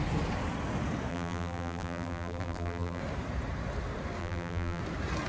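Steady rumble and hiss of road traffic, with no single event standing out.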